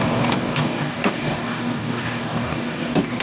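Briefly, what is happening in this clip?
A series of sharp clicks and knocks from hand work on a car's body parts, over a steady shop hum.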